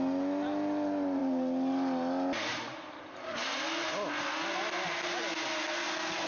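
BMW rally car engines at full throttle: a BMW E30 pulling hard away through a bend, then, after a sudden cut about two and a half seconds in, a BMW E36 rally car approaching with a steady engine note.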